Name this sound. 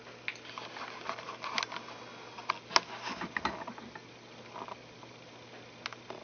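handling noise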